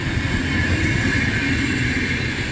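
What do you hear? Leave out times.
VR Sr2 electric locomotive and its train of double-deck passenger cars rolling past close by as the train pulls out, wheels running on the rails.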